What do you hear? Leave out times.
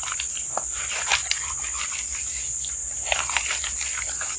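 Dry leaf litter and soil rustling and scraping in short, irregular bursts as a small blade and a hand clear around a hole in the ground.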